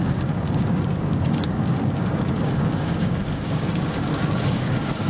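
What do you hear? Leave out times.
Car driving along a road, steady engine and tyre noise heard from inside the cabin.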